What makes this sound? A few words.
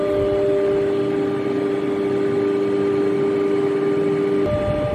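testing machine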